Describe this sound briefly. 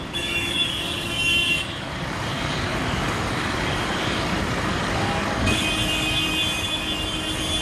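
Vehicle horns sounding in long, held blasts over the running engines of road traffic and tractors.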